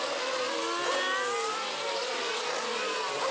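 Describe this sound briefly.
Several 2013 Formula One cars' 2.4-litre V8 engines, one after another, downshifting into a slow corner and accelerating hard out of it on a wet track. Their high engine notes overlap and rise and fall almost without a break.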